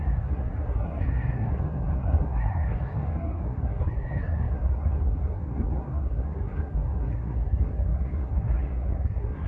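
A flock of birds calling, many short rising-and-falling notes scattered throughout, over a steady low rumble.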